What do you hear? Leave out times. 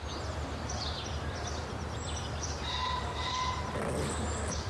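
Outdoor ambience with scattered short, high bird chirps.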